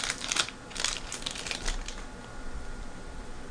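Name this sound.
wrapper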